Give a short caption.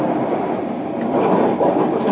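JR Kyushu 305 series electric train with Toshiba VVVF permanent-magnet motors, heard from inside a motor car while running: a steady rumble with faint steady tones, and several bursts of wheels clicking over rail joints.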